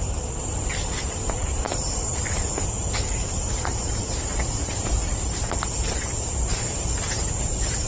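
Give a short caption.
Steady high-pitched insect chorus in tropical forest.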